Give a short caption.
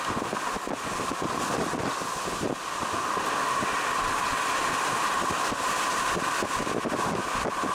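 Strong wind rushing over the microphone.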